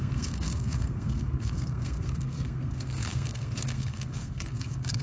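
Dry leaf litter crackling and soil scraping as fingers push bean seeds into the ground, with scattered small clicks over a steady low rumble.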